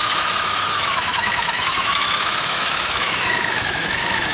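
Electric drill running under load, its bit boring through the metal of a tractor hitch held in a vise. The motor's whine sinks and rises in pitch as the load on the bit changes, over a steady grinding.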